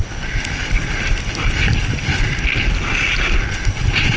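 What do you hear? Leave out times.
Skis hissing through deep powder snow in uneven swells, over a steady rumble of wind on the microphone.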